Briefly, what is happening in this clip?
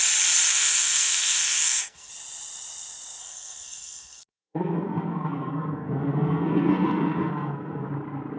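A run of different animal calls, one after another with short gaps.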